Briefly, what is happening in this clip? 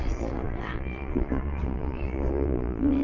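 Ride noise inside a carriage of an MTR SP1900 electric train running at speed: a steady, loud rumble of the wheels on the track.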